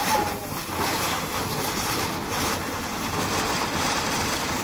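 Ground fireworks burning on concrete, giving a steady hiss with crackling as they spray sparks.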